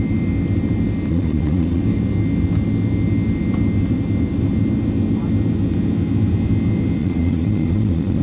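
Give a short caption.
Steady jet engine and airframe noise of a Boeing 767-400, heard from inside the passenger cabin: a constant low hum with a thin whine above it, holding level with no spool-up or change.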